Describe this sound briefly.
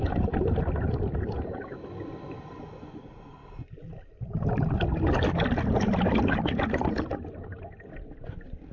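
Scuba regulator breathing heard underwater.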